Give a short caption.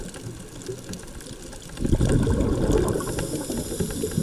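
A scuba diver breathing underwater through a regulator.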